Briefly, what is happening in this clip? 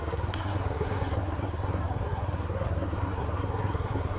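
Motorcycle engine idling steadily, a low even pulse.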